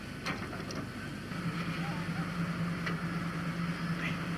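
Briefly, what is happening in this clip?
A motor vehicle engine idling in the background, a steady low hum.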